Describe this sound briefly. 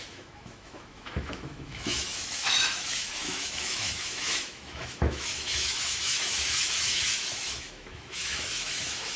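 Hand scrubbing of wet ceramic floor tiles and grout.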